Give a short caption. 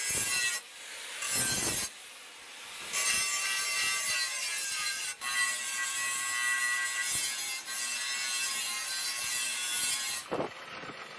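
Handheld angle grinder with an abrasive disc grinding rust off a steel knife blade: a steady motor whine under the grinding hiss of the disc on the metal.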